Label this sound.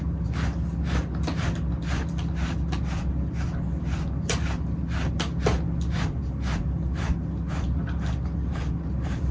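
cat brushing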